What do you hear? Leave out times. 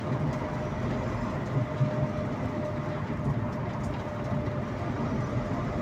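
Steady engine drone and road noise of a sleeper coach, heard from inside the cab while it drives.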